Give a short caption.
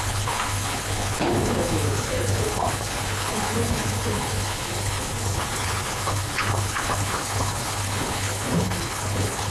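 Oil sizzling in a nonstick kadai as ginger-garlic paste and masala fry.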